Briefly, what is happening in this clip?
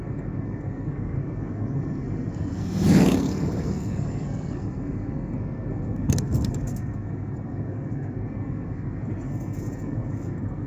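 Steady engine and tyre noise inside a moving car's cabin.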